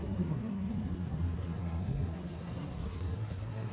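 Steady low rumble of wind and riding noise on an action camera carried on a moving bicycle, with a faint hum of motor scooters on the road alongside.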